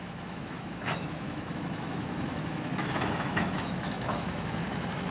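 A steady engine hum fading in, with a few sharp clicks, one about half a second in and a cluster around two and a half to three and a half seconds in.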